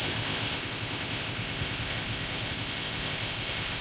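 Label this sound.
cicada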